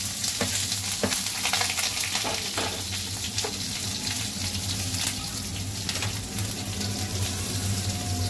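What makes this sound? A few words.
frying onions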